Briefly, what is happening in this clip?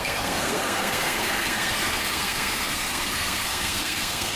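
Water running from a shampoo-sink faucet over hands being rinsed.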